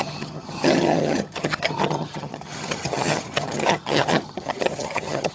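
Small cardboard box being opened by hand: the flaps and packing scrape and crackle, with many short sharp clicks throughout.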